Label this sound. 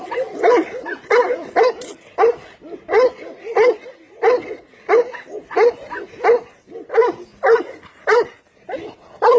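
dog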